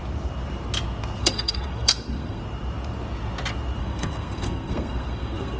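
Battery cables and their Anderson connector being handled and fed through a hole in a fiberglass pedicab bucket: scattered light clicks and rattles, the sharpest about one and a half and two seconds in, over a steady low hum.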